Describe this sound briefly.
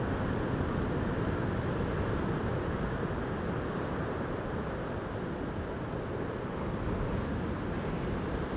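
Heavy ocean surf, waves breaking and churning, with wind rumbling on the microphone.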